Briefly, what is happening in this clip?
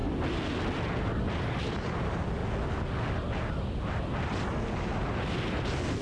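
Snowmobile engine revved up and down again and again while the sled is stuck in deep snow, its track spinning to dig out.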